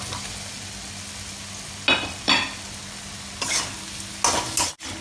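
Low sizzle of masala frying in a metal kadai. From about two seconds in, a metal spatula stirs the added mushrooms through it, scraping and knocking against the pan a few times.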